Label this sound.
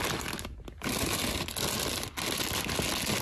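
plastic bags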